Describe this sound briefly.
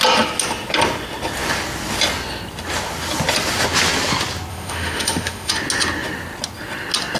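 Irregular metallic clinks and clicks of a wrench working the crankcase drain plug of a 2008 Polaris Sportsman 500 HO as it is snugged down after being threaded in. The loudest strikes.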